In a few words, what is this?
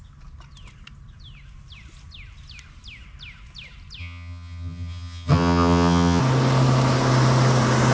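boat motor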